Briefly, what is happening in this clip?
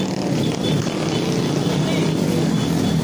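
Many small motorcycles passing close by in a continuous stream, engines running and revving.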